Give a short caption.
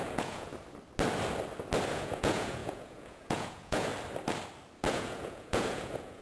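Lesli Mc Thunder salute cake firing shot after shot, each bang ringing out briefly.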